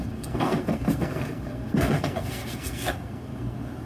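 Cosmetic products and their packaging being handled, put down and picked up: a few light knocks and rustles, the sharpest about two seconds in.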